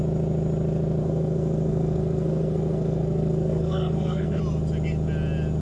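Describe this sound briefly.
Peterbilt 379 semi truck's diesel engine running steadily at cruise, heard from inside the cab, with its pitch shifting slightly a couple of times.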